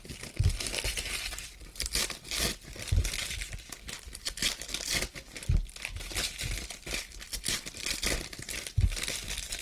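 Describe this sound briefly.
Foil trading-card pack wrappers being torn open and crinkled by hand, an irregular crackling throughout, with occasional soft thumps of handling.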